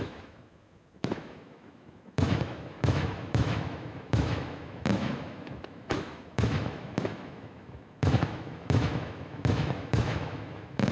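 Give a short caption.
Aerial firework shells bursting in a steady series of sharp bangs, each trailing off in an echo. A few spaced bangs come first.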